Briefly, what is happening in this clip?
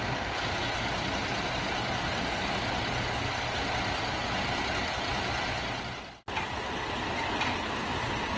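Police tow truck's diesel engine running amid city street traffic.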